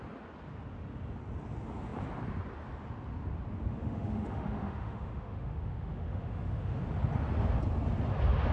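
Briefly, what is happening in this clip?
Airbus A350's Rolls-Royce Trent XWB jet engines as the airliner touches down and rolls out along the runway.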